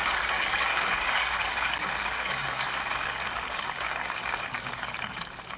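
Studio audience applause fading away steadily to near quiet.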